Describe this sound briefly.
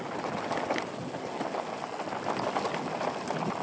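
Mountain bike rolling fast downhill over rocky, gravelly singletrack: tyre noise on loose stones, with the bike rattling and clicking over rocks.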